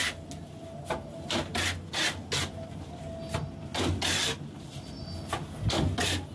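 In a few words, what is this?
trowel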